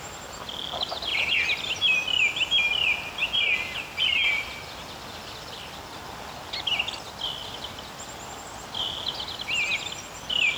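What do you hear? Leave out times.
Songbirds singing faintly in short phrases of high chirps and trills, one after another with brief pauses, over a faint steady background hiss.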